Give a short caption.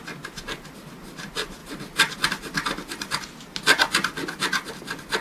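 Pointed wooden stylus scratching the black coating off a scratch-art sheet: faint runs of rapid short strokes with brief pauses between.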